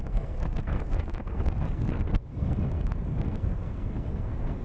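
Wind buffeting the microphone: a loud, gusting low rumble with scattered crackling clicks. It dips briefly about two and a half seconds in.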